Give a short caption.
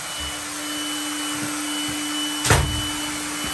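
Lefant robot vacuum cleaner running over a hard floor: a steady motor hum with a high whine.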